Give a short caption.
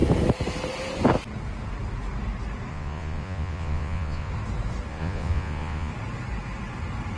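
Car driving, heard from inside.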